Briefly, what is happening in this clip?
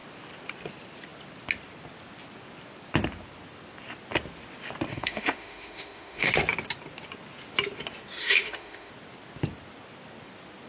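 Scattered clicks and knocks of an electric ATV winch's metal housing and cable drum being handled and pulled apart.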